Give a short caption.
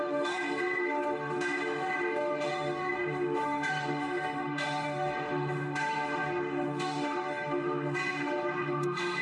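Church tower bells ringing together in full peal (plenum), the Sunday call to service.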